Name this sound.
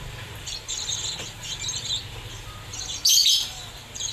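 lovebird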